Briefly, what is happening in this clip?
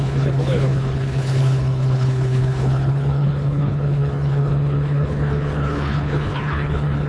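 Outboard motor of a small open boat running steadily at speed, with wind and water rushing past.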